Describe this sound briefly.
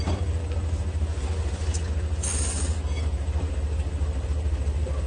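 Steady low hum.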